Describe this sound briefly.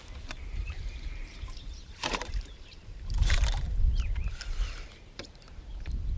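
Water splashing and sloshing in the shallows at the bank as a landing net is dipped in to land a hooked carp.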